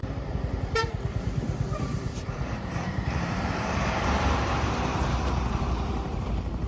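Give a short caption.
Road traffic passing close by: a brightly painted goods truck and a motor scooter approach and go past.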